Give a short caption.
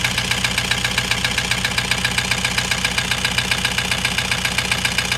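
Toyota Hiace 2KD diesel engine running at idle with a loud, steady, rhythmic knocking clatter that sounds like a boat engine. This is an abnormal noise for an engine overhauled only five months earlier, and its cause has not yet been traced.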